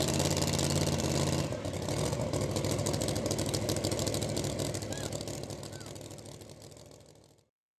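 Modified two-wheel-drive pulling truck's engine idling steadily while hooked to the sled. It drops a little in level about one and a half seconds in, then fades away and goes silent near the end.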